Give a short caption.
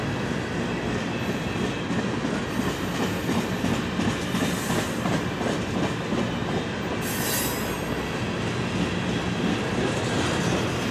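Freight train cars rolling past close by: steel wheels rumbling and clattering over the rail joints, with a few sharper clacks.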